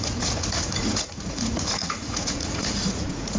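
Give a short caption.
Rolled newspaper tubes rustling and crackling as they are handled and woven between upright paper stakes, a close run of irregular small clicks and scrapes.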